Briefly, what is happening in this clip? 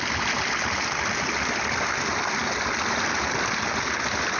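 Irrigation water rushing steadily, gushing out of a large pipe outlet into a concrete channel that feeds a pond.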